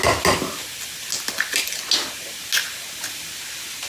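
Egg cracked on a small glass bowl and opened into it: a few sharp clicks in the first half second, then scattered light ticks of shell and fingers against the glass.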